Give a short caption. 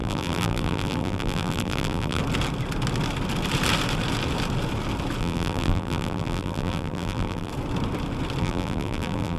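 Steady road and engine noise heard from inside a moving car, mixed with rain hitting the windshield and body.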